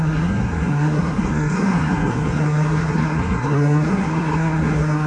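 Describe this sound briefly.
Snowmobile engine running under way, its pitch rising and falling again and again with the throttle, over a steady rushing noise.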